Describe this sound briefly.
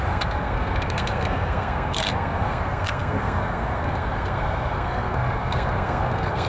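Steady low outdoor rumble with a few faint clicks and taps.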